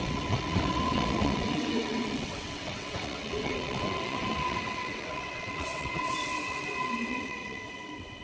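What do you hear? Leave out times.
Queensland Rail electric passenger train running past: rumbling wheel-on-rail noise with a steady electric motor whine.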